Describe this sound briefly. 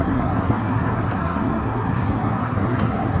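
London Green Line coach's engine running steadily, heard from inside the passenger cabin, with an even drone that does not change.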